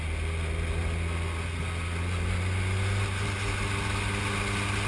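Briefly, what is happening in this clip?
Formula 3 racing car's engine heard from the cockpit, running under load.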